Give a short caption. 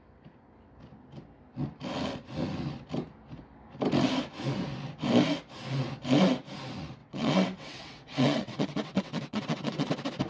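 Irwin hand saw cutting across a softwood board: a few light strokes start the kerf.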